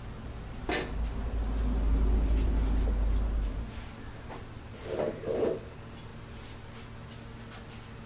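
A plastic wiring connector being pushed together by hand, with a sharp click about half a second in. A low rumble follows, then two knocks and a few small ticks as the wiring and parts are handled.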